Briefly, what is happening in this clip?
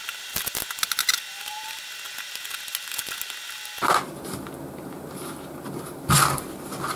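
3D-printed plastic parts being handled and fitted together by hand, giving scattered light clicks and knocks.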